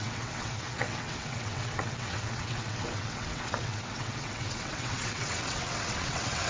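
Hot oil sizzling and crackling steadily in a frying pan as breaded chicken fries, with a few light clicks, getting a little louder toward the end.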